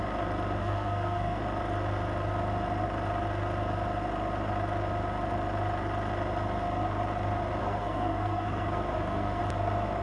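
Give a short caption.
Bench grinder fitted with a semi-hard buffing wheel, its motor running with a steady whine.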